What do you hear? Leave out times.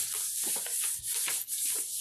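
A hand rubbing across the back of a sheet of paper laid on a gel printing plate, burnishing it to lift the paint off the plate: repeated brushing strokes of skin on paper, with a few light knocks among them.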